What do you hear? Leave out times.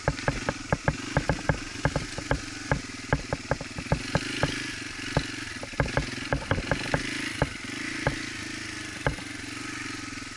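Dirt bike engine running while riding, its revs rising and falling, with many sharp clicks and knocks throughout.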